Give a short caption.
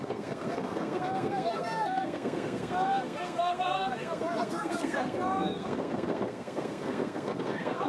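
Outdoor sound of a lacrosse game: scattered shouts and calls from players and spectators.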